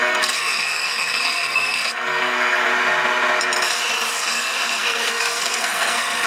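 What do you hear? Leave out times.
Bench grinder's abrasive wheel grinding a steel knife blade: a steady rasping hiss over the motor's hum.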